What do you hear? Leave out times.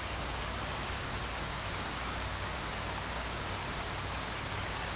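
Heavy monsoon-style downpour falling steadily on coconut palms and dense trees: a loud, even hiss of rain with a low steady rumble underneath.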